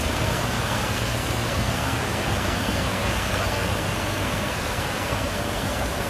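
Road traffic: a steady low engine hum under a rushing haze, with wind buffeting the microphone.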